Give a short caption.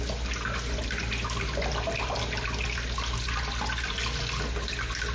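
Kitchen tap running into a stainless steel sink, water splashing over a skinned filefish being rinsed by hand over a plate.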